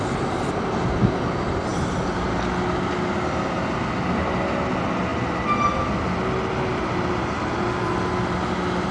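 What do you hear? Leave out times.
Construction-site machinery running: a steady engine drone with a constant hum, broken by a few short knocks.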